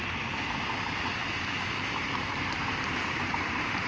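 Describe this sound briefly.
Road traffic: cars passing close by, a continuous rush of tyre and engine noise.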